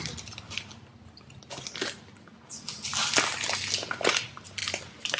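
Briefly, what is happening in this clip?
Cellophane wrap crinkling and crackling as it is torn open and peeled off a small cardboard perfume box, in several bursts of rustling with short pauses between.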